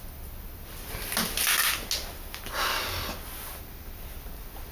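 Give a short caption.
Broken LCD glass and debris crunching and clicking on a hard floor.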